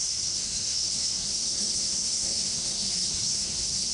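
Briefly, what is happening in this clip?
Steady chorus of night insects such as crickets, a dense high-pitched shrill that goes on without a break, over a low rumble.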